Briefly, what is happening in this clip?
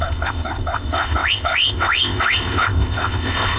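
Lure-call track sold as a perentie monitor lizard call for trapping.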